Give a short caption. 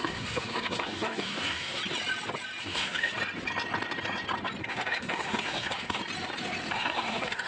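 Steady background noise of a welding workshop.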